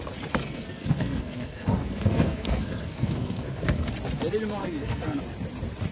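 Wind buffeting the microphone in a low, steady rumble, with irregular thuds from footsteps on a floating plastic cube dock and a few brief voices.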